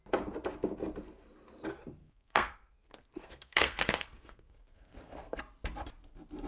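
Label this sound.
metal rod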